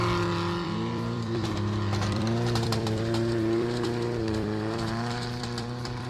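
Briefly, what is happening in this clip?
Off-road 4x4 engines revving hard as the trucks churn through snow and mud, the engine pitch rising and falling.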